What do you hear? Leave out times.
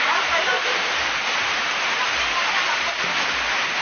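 Heavy rain falling steadily on tarpaulins held overhead, a loud continuous rushing hiss.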